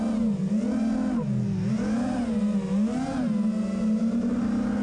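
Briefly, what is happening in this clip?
Small FPV racing quadcopter (QAV210 with DYS 2205 2300kv brushless motors and three-blade 5-inch props) flying, its motor and propeller whine rising and falling in pitch over and over with the throttle.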